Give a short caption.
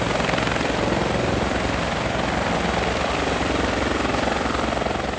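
Eurocopter EC130 (Airbus H130) helicopter running, a steady rotor chop under a thin high whine.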